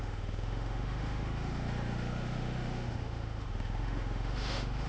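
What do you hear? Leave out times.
Motorcycle engine running while being ridden off-road.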